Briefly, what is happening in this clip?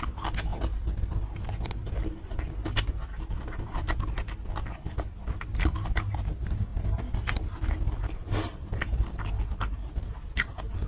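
A person chewing a mouthful of spicy braised cow skin with sambal by hand, a steady run of wet mouth clicks and smacks. Fingers pick at the food on the plates.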